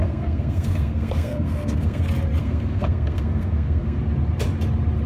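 A few light clicks and taps from a plastic marker case and paper colouring pages being handled, over a steady low hum.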